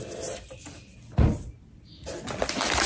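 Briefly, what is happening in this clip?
Crinkling and rustling of packaging as items are handled and lifted out of a cardboard box: plastic sweetener pouches and bubble-wrapped bottles, with scattered knocks against the box.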